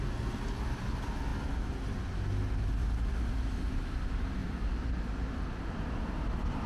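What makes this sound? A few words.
traffic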